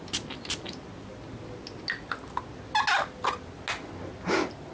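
Avon Perceive Silk glass perfume bottle and its cap being handled with small clicks, then a short hiss of its spray atomiser about three seconds in. A second, breathier hiss follows near the end.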